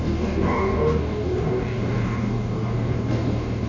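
Lull after choral singing stops: room noise with a steady low hum, and one short, high call that rises and falls about a second in.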